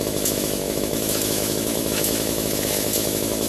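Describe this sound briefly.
Small two-stroke gas chainsaw on a long pole, running steadily as it cuts up in the branches of a crepe myrtle, with a few sharp snaps.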